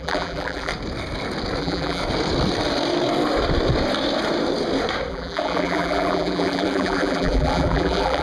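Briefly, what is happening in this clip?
Skateboard wheels rolling over concrete, a continuous rough rumble.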